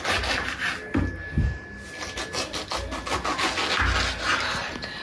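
Knife cutting a ripe pineapple into small pieces: quick rasping strokes through the fruit, a couple of knocks, and one sharp knock about four seconds in.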